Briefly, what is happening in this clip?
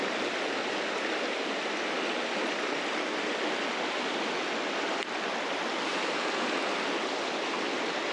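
Mountain stream rushing steadily over rocks, a constant water noise, with a handful of sharp clicks scattered through it.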